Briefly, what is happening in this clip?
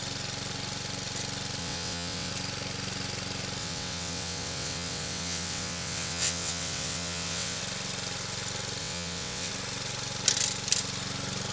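Viking 21-inch petrol mulching lawn mower running steadily at full throttle while it is pushed through thick grass, with a few brief sharp clicks over the engine note.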